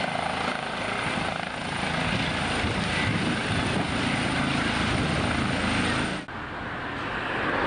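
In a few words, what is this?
siren, helicopter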